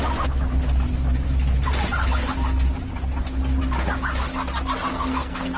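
Many caged laying hens clucking and calling in short scattered calls, over a steady low hum.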